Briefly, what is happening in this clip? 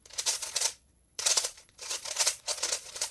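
A 3x3 speedcube being turned very fast by hand: dense runs of rapid plastic clicks and clacks as the layers snap round, broken by short pauses.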